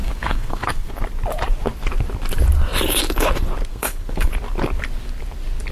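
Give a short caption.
Close-miked eating of cola chicken wings.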